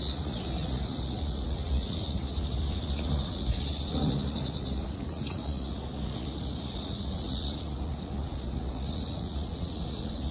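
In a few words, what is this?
insects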